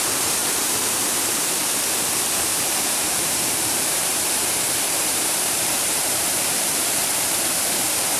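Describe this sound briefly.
Waterfall crashing into its plunge pool, heard up close: a steady, loud, hissing rush of falling water.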